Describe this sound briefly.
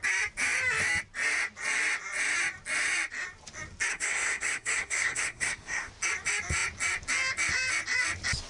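A flock of geese honking.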